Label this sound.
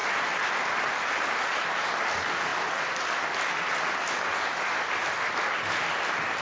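applause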